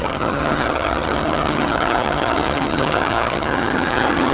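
Steady noise of a Sur Ron X electric dirt bike being ridden over loose rock and gravel: tyres crunching and rattling over stones, with wind on the rider's microphone.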